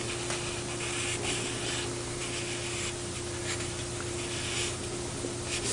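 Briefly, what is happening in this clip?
Graphite pencil sketching lightly on paper: a run of short, faint scratchy strokes over a low steady hum.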